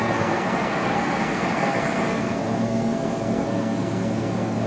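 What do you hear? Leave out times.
Doosan Puma MX2500 CNC turn-mill centre running with a steady machine hum. Stretches of hiss come and go.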